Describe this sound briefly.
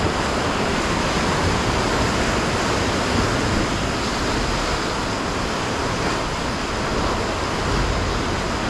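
Rough sea surf crashing and churning against coastal rocks, a steady wash of noise with wind rumbling on the microphone.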